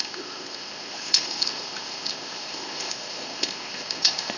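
Wood campfire crackling: a few sparse, sharp pops over a faint steady hiss, the loudest about a second in and again near the end.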